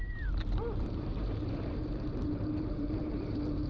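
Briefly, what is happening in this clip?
Wind rushing over an action camera's microphone while a mountain bike descends a wet track, with tyres rumbling and rattling over stones.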